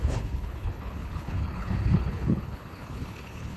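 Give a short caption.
A road vehicle passing.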